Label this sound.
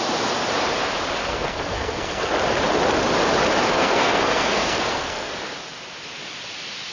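ocean waves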